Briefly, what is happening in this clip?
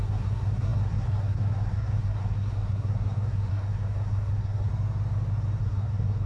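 1979 Ford's swapped-in Ford SVT Lightning V8 idling steadily.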